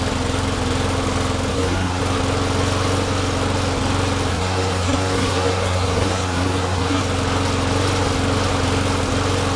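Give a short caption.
Briggs & Stratton push-mower engine running steadily at a fixed speed after its governor spring has been re-tensioned. The owner suspects its carburetor is not giving it enough gas.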